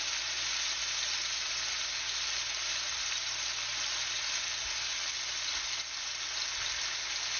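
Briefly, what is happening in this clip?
Marinated fish pieces frying in oil in a nonstick pan, a steady sizzle throughout.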